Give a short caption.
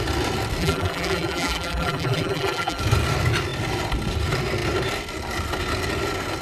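A hand-cranked Corona cast-iron grain mill grinding dried corn kernels into cornmeal.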